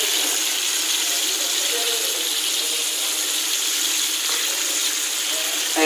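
Coated chicken pieces deep-frying in hot oil: a steady sizzling hiss.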